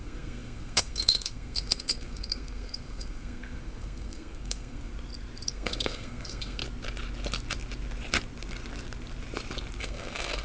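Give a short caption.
Metal keychain rings and small pin badges jingling and clicking as hands handle the bag to fit a pin.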